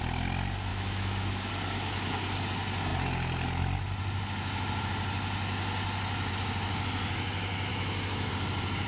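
Swaraj 735 FE tractor's three-cylinder diesel engine running steadily under load, pulling a loaded sand trailer up a muddy slope.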